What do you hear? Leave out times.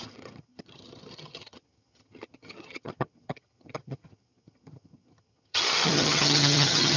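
Angle grinder cutting 45-degree grooves into the edges of polypropylene sheet.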